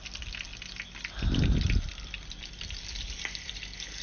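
Egg-coated bread slices frying in oil in a small pan: a steady crackling sizzle. About one and a half seconds in, a louder low rumble lasts about half a second.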